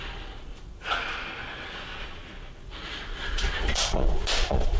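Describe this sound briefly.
Heavy breathing.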